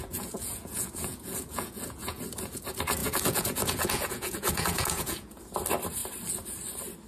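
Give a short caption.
A crayon's paper wrapper being peeled and torn off.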